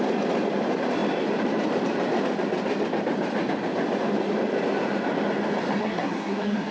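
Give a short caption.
Freight cars of a BNSF train rolling past, a steady, loud noise of steel wheels running on the rails with no letup.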